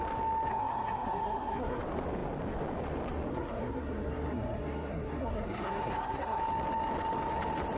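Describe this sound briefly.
Rushing wind and running noise of the Gatiman Express at speed, heard from a coach window with wind on the microphone.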